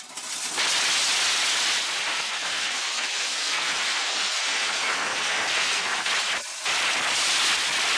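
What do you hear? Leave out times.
Small electric corn sheller running.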